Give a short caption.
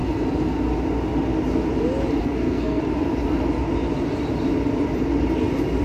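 Tokyo Metro 6000 series electric commuter train running, heard from inside the car by the doors: a steady rumble of wheels on rail with a low hum.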